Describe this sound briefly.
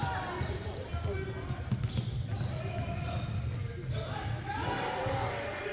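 Basketball game in a gym: a ball bouncing on the hardwood and knocks of play, with indistinct shouting and chatter from players and bench, echoing in the large hall.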